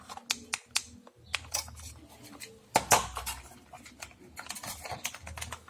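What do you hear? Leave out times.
Hands handling a plastic toy remote-control car and its remote: irregular clicks, taps and knocks of hard plastic.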